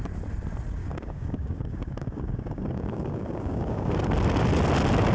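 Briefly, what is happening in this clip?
Road and wind noise of a moving car, heard from inside the cabin.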